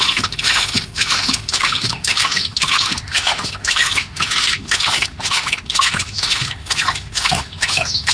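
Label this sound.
pouring oil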